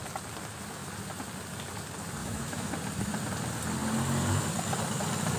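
Steady rain falling, an even hiss. From about halfway a vehicle's engine rumble comes in low and grows steadily louder as it approaches.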